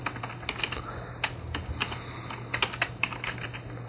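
Computer keyboard typing: scattered, uneven keystroke clicks.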